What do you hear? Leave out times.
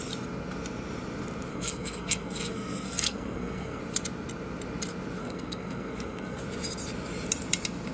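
Small sharp metallic clicks and taps, about a dozen scattered irregularly, from handling and fitting the small parts of a computer cooling fan, over the steady hum of an air conditioner.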